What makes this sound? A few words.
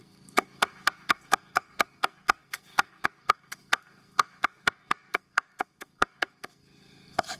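cleaver chopping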